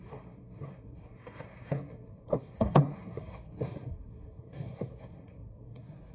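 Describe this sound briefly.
Cardboard box and packaging being handled: a string of irregular knocks, taps and rustles as the lid flap is moved and the contents are lifted out.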